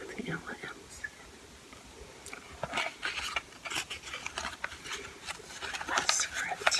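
Soft, close-up handling of a cardboard flip-top cigarette box (L&M Menthol 100's) as it is opened: a dense run of crackly taps and rustles in the second half.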